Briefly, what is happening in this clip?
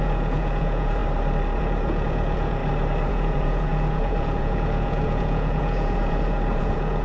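1985 Beneteau First 38 sailboat's inboard diesel engine running steadily, a constant low drone with a steady tone above it.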